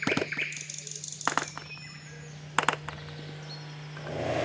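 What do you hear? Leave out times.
Small birds chirping and calling outdoors, with a few sharp clicks among them.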